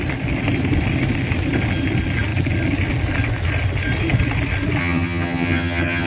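Mountain bike rolling down a loose dirt singletrack: steady rumble of knobby tyres on dirt and the bike's parts rattling over bumps, with wind on the microphone.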